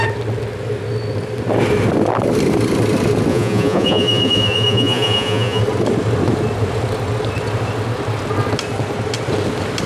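Street traffic heard from a moving bicycle: a steady rumble of vehicle engines and tyres, swelling as vehicles pass about two and four seconds in. A short high beep comes right at the start, and a thin high squeal holds for about two seconds from about four seconds in.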